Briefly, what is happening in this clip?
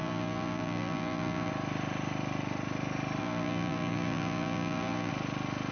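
Steady low drone of an engine running at a constant idle, unchanging throughout.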